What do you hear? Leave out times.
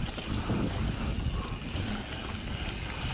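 Mountain bike descending a steep dirt trail at speed: tyres rolling over dirt, with the chain and frame rattling and knocking over bumps.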